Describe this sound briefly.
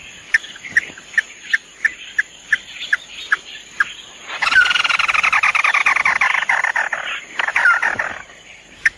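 Tikusan mata merah crakes, male and female, calling as a bird-trapping lure.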